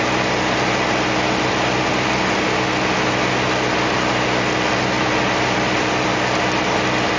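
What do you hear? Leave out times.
Piper Archer's single piston engine and propeller droning steadily in level cruise flight, with an even hiss of airflow, heard from inside the cabin.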